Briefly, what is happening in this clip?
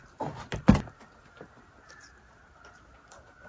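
Chopsticks and a metal camping pot being handled at a table: a couple of dull knocks.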